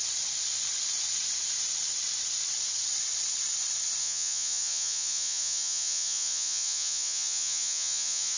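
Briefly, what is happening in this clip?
Water spraying into a plastic tub of water: a steady, even hiss that does not change.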